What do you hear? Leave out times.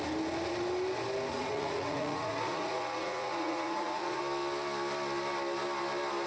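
Pro street Chevrolet pickup's engine at full throttle under load, pulling a sled down a truck-pull track.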